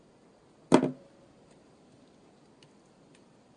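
A single sharp knock about half a second in, dying away quickly, followed by a few faint small taps.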